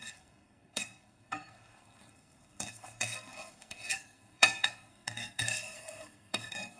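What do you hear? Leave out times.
Perforated steel skimmer scraping and knocking against a frying pan as an egg puff is turned and pushed around to brown on each side.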